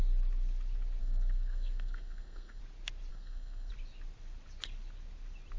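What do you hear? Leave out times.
Small garden birds at a peanut feeder.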